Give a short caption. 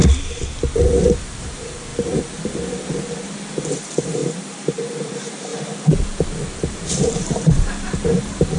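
Irregular low thumps and rumbling.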